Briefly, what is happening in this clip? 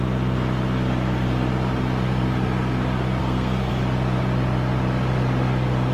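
Morgan circular sawmill running steadily: its power unit drones at a constant speed with the saw blade turning.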